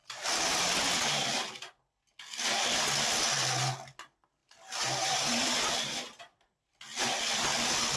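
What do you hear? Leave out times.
Domestic knitting machine carriage slid back and forth across the needle bed, knitting one row per pass.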